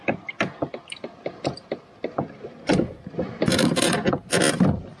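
Minn Kota trolling motor being lowered back into the water through a kayak's motor well, with a run of small clicks and knocks from the mount. About three and a half seconds in come louder scraping bursts as the motor slides down into place.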